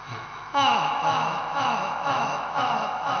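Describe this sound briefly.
A man's choked gasps and groans as he is strangled.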